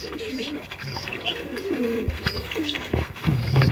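Domestic pigeons cooing, several wavering calls one after another, with faint high chirps of small birds.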